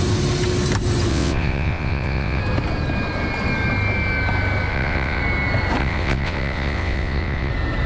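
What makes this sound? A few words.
helicopter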